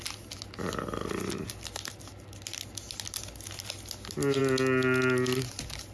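Sealed foil trading-card packs crinkling and crackling as a handful of them is handled and shuffled. A little past halfway, a man's voice holds one steady hummed note for just over a second.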